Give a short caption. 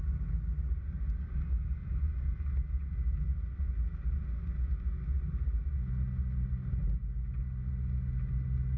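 Car driving slowly on a gravel road: a steady low rumble of engine and road noise.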